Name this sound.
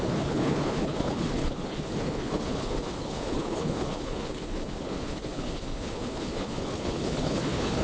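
wind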